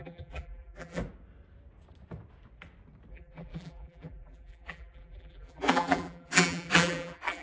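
Clicks and knocks of heavy electrical plugs being pushed into wall and panel receptacles and cords being handled, with a louder run of clatter in the last two seconds.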